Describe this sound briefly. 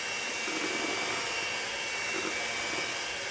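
Electric hand mixer running steadily, its beaters whirring through thick cake batter in a metal bowl.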